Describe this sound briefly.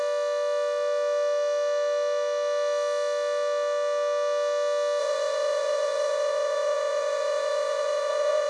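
Broadmoor Hospital's escape-warning siren sounding its test, holding one steady, unchanging pitch.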